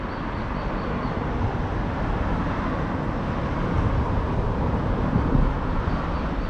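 Steady outdoor background noise, a low rumble with hiss, with a few faint high chirps near the start and again near the end.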